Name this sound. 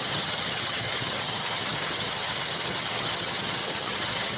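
firework fountain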